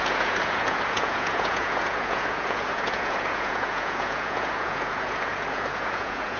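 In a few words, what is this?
crowd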